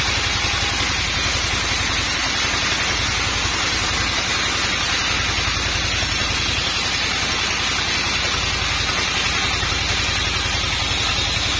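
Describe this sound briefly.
Band sawmill running steadily, its blade ripping lengthwise through a teak log, with a constant mechanical rumble and a hissing cutting noise.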